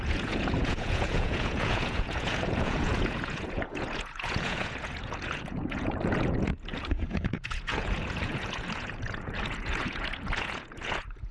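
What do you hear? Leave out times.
Whitewater of a Class 5 river rapid rushing and churning loudly around a helmet camera that is swamped in the rapid, the noise briefly cut by short muffled dropouts as it goes under.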